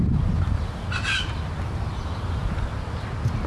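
A short bird call, a fowl-like squawk, about a second in. A low thump comes at the very start, and a low rumble sits under both.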